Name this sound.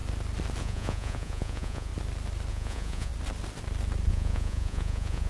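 film soundtrack noise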